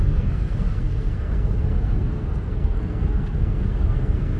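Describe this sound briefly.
Tour boat's engine running under way on the Seine, heard on board as a steady low rumble.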